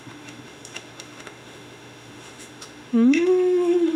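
A woman's closed-mouth hum, "mmm", while chewing a mouthful of macaroni salad: one drawn-out tone about three seconds in that rises, holds and falls away over about a second. Before it, only faint small clicks.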